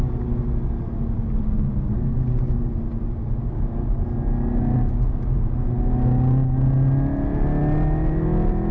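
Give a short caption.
Seat Leon Cupra 280's 2.0-litre turbocharged four-cylinder heard from inside the cabin at speed, over heavy road and tyre noise.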